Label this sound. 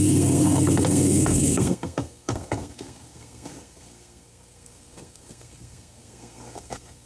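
bobcat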